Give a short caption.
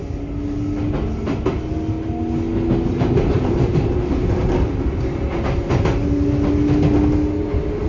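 Sotetsu 9000 series electric train running, heard from on board: the inverter and traction-motor whine climbs in pitch in several steps as the train accelerates, over a low rumble and the clack of wheels over rail joints.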